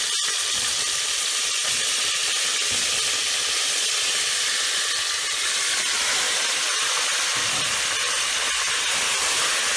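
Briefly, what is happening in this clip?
Raw chicken pieces frying in hot oil in an aluminium pressure cooker.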